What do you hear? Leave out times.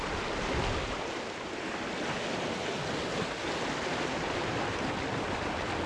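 Water rushing and splashing around a rider carried along a water-park wild-river current, heard from a camera at the water's surface.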